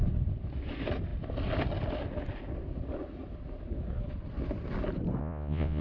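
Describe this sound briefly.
Wind noise rumbling on the microphone of a camera carried by a snowboarder riding downhill, with the snowboard's edge hissing and scraping over the snow in several swishes as it turns.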